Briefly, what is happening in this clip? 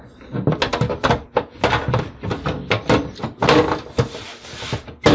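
Side panel of a Dell Inspiron 3471 small desktop being fitted onto the chassis: an irregular string of knocks, clicks and scrapes as its clips are lined up.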